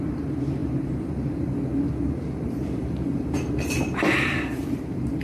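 Steady low rumble, with one sharp clink of tableware about four seconds in.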